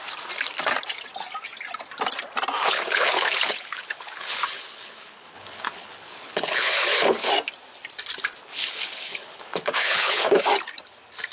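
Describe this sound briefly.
Dirty water being bailed out of a small garden pond with a bucket, in irregular splashing bursts.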